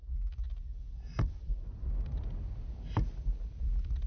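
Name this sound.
thumper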